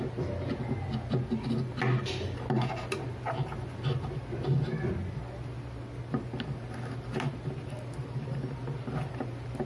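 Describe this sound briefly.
Hands handling wires and pushing gold bullet connectors together: scattered small clicks and taps.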